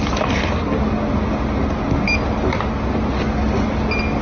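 Self-checkout barcode scanner giving two short, high beeps about two seconds apart as items are scanned, over a steady hum of store background noise, with a couple of light clicks from handling the packaging.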